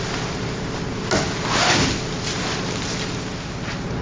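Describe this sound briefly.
Plastic stretch wrap being torn and pulled off a cardboard box: rustling and crinkling.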